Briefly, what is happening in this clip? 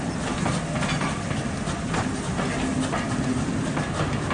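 Model railway train running past, with a continuous rolling hum and steady clicking of its wheels over the rail joints.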